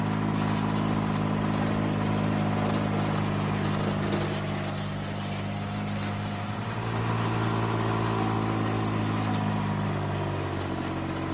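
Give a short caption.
Kubota X1140 utility vehicle's three-cylinder diesel engine running under way. Its note steps down and back up a few times as the speed changes.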